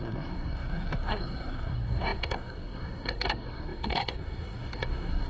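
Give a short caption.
Bicycle being ridden over city pavement: a steady low rumble of road and wind.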